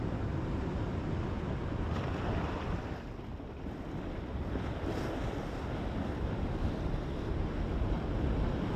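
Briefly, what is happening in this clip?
Sea surf washing and breaking, with wind on the microphone.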